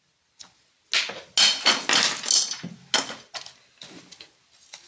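A quick clatter of hard clicks and clinks, hard objects handled and set down on a tabletop, starting about a second in and lasting some two seconds, then a few faint ticks.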